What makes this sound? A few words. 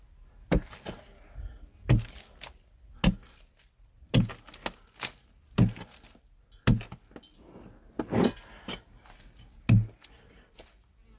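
hand tool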